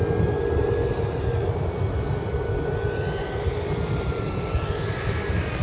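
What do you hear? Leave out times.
Electric motor and propeller of a Dynam Hawker Hurricane RC plane whining faintly, the pitch slowly falling as it throttles back on approach.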